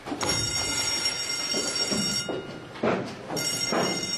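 A high, steady ringing tone with several overtones sounds in two spells of about two seconds and one and a half seconds, over the shuffling, scraping and footsteps of schoolboys getting up from their desks and walking.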